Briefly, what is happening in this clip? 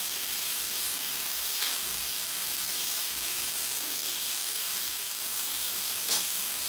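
Marinated portobello mushrooms and vegetables sizzling steadily on a hot cast iron grill pan.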